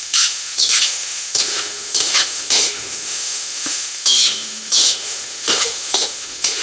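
Rice sizzling in a hot wok while a metal spatula scrapes and tosses it, in irregular strokes a little under two a second over a steady frying hiss.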